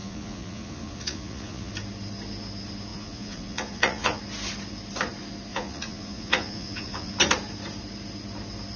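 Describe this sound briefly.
Irregular metal clicks and taps of a small screwdriver driving and tightening the heatsink fan screws on a desktop motherboard.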